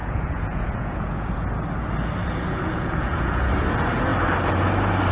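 Semi truck's diesel engine and tyres approaching along the highway, growing steadily louder, with the low engine note strengthening near the end.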